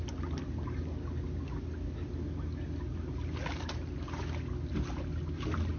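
Water splashing and sloshing as a large animal surfaces and moves at the river's surface, with the sharpest splashes about three and a half seconds in and again near the end, over a steady low rumble.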